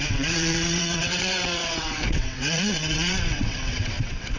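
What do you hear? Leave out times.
Motocross dirt bike engine, heard from on board, revving up and dropping back over and over as it is ridden hard around a dirt track and shifted through the gears.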